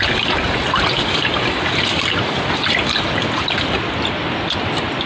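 Rice being washed by hand in a metal cooking pot: quiet sloshing water and swishing grains, with small scattered clicks and splashes as the hand rubs the rice.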